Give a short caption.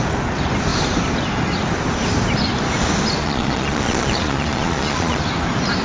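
Mallard ducklings peeping in many short, high chirps.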